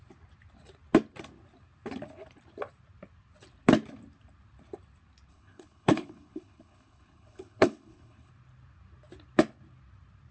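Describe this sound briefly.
Partly filled plastic water bottles flipped and landing on a concrete slab.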